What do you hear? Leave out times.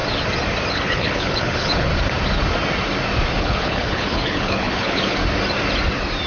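Birds calling.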